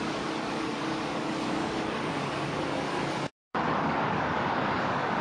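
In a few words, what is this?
traffic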